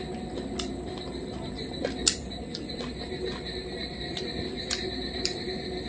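Fingers mixing rice and fried fish on a plate, with a few sharp clicks and taps against the plate, the loudest about two seconds in. A steady high-pitched whine runs underneath.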